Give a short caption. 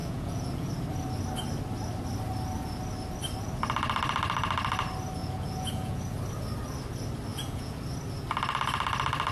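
A woodpecker drumming on a dead tree trunk.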